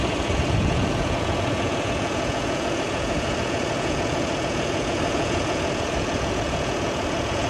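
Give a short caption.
Fendt tractor's diesel engine idling steadily.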